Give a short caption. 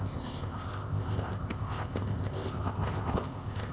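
Footsteps crunching irregularly on a gravel lot, with wind buffeting the microphone in a low steady rumble.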